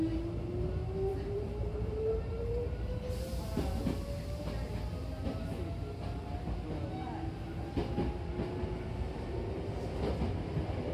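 Hankyu electric train accelerating. The traction motors' whine climbs steadily in pitch, then drops and climbs again about seven seconds in. Underneath run the rumble of the car and scattered clicks from the wheels on rail joints.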